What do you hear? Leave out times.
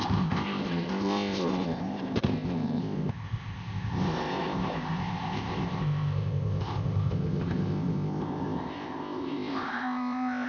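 Rally car engines revving hard as the cars pass one after another, the engine pitch climbing through the gears and dropping again on the lift-off and downshifts.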